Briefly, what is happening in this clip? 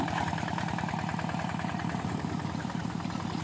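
Two-wheel hand tractor's single-cylinder diesel engine running steadily under load as it ploughs a flooded rice paddy on iron cage wheels.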